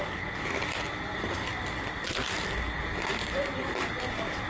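Banslochan (tabasheer, hard chalky bamboo silica) being chewed close to the microphone: a handful of sharp crunches, the loudest a short cluster about two and a half seconds in.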